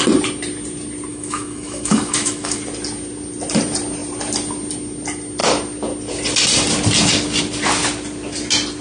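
Dogs fidgeting on a hard floor: scattered soft clicks and shuffles of claws and movement, busiest a little past halfway, over a faint steady hum.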